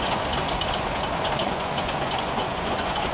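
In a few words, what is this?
hail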